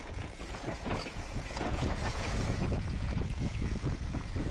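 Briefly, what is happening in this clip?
Mountain bike descending a rough trail.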